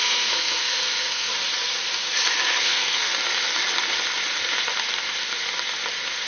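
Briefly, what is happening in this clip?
Marinated chicken drumsticks with onions and garlic frying in hot oil in a stainless steel pot: a steady sizzle with a few sharp clicks.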